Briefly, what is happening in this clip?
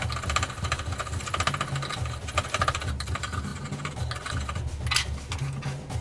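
Steel file rasping along a wooden hatchet handle in quick back-and-forth strokes, shaping it to fit the hatchet head.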